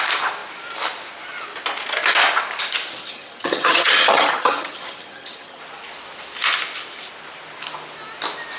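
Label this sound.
paper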